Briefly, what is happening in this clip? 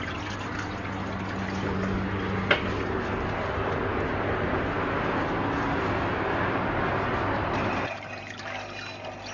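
Water from a homemade indoor waterfall trickling down clear fishing lines into its tank, with a steady low hum underneath.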